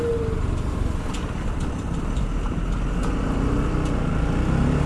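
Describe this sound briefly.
Motorcycle engine running at riding speed, heard from the rider's seat over road and wind noise, its pitch shifting a little as the throttle changes.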